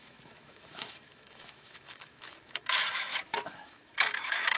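A cord-pulled chimney damper being opened: a click about a second in, then two short bursts of rattling and scraping, one near the middle and one near the end.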